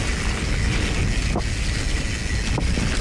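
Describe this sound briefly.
Wind rushing over the microphone during a fast mountain-bike descent of a gravel trail, with tyre noise underneath and a few short knocks and rattles from the bike going over bumps.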